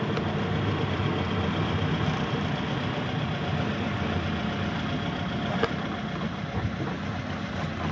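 Lada 2101's four-cylinder engine running in slow town traffic, heard from inside the cabin as a steady low hum with road noise. It gets a little quieter toward the end.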